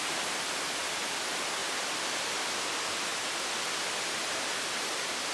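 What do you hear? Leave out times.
Victoria Falls in heavy flow: a loud, steady roar of water plunging into the gorge.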